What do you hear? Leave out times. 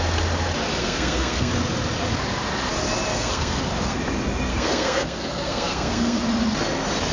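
Steady road traffic noise of passing motor vehicles.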